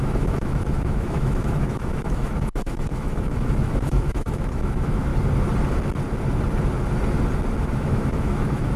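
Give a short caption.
Kenworth prime mover's diesel engine running steadily under load while hauling a triple road train, with even road and tyre noise.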